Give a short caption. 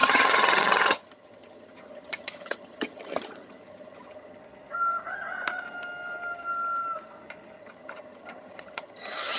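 Cordless drill driving wood screws through a thin board into a wooden block, running in three spells.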